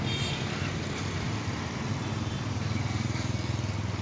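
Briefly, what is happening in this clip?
Street traffic.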